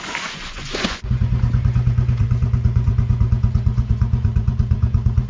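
A motorcycle engine running at idle close by, a steady even pulsing of about ten beats a second, after a brief rush of noise. It comes in suddenly about a second in and cuts off abruptly near the end.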